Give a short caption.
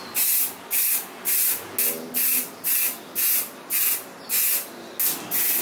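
Aerosol spray paint can.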